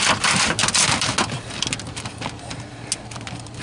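Thin aluminum flashing sheets crinkling and clicking as they are handled and pressed onto asphalt shingles, with a run of quick scraping strokes for about the first second and a half, then a few scattered clicks and one sharp click about three seconds in.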